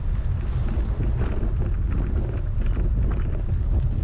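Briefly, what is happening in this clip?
Loud, continuous wind buffeting on the microphone, with gusts of hiss coming and going.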